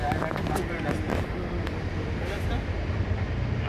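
Steady low rumble of a moving bus's engine and road noise heard inside the passenger cabin, with indistinct voices and a few light rattles in the first couple of seconds.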